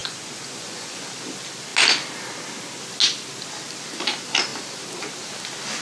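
Wooden stacking-toy rings knocking against the peg and against each other: a sharp clack about one and a half seconds in, then three or four lighter clicks.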